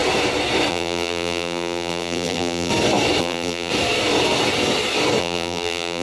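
A small electric mixer running steadily, whipping shampoo into lather. It starts abruptly and keeps an even, loud whir.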